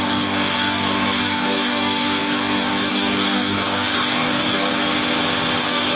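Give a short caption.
Challenger II light-sport aircraft's engine and propeller running steadily in flight, heard from inside the cockpit, with small shifts in pitch now and then as the power changes slightly.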